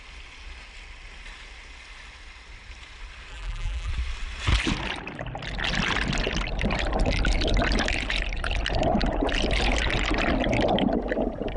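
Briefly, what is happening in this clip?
Tidal white water running past a sea kayak, heard from a deck-mounted camera with wind rumbling on the microphone.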